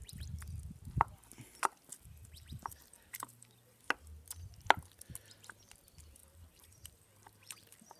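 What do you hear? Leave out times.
Stone pestle (tejolote) grinding roasted tomatoes and chiles in a stone molcajete: irregular knocks and clicks of stone on stone as the salsa is mashed.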